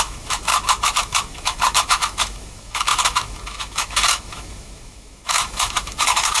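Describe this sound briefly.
A 3x3 puzzle cube being turned quickly during a solve.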